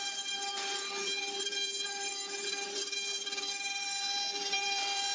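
Small CNC router's spindle running at high speed with a steady whine while its bit engraves letters into a wooden board, with the noise of cutting under the whine.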